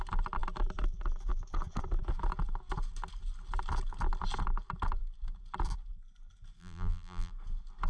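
Airsoft electric rifle (Cybergun Colt M4 AEG) firing several bursts of rapid clicks, some over a second long and the last two short, with scattered knocks and footstep noise between them.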